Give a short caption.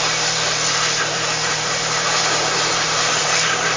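Hot air rework tool blowing a steady hiss of air onto a flight controller board to heat it.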